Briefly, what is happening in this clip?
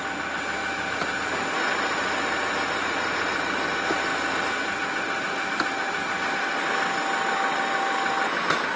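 Toyota Hilux 2.8-litre turbo diesel idling steadily, heard from inside the cab while the automatic is shifted slowly through the gears to circulate freshly filled transmission fluid; the low hum changes a few times as gears engage. A few light clicks.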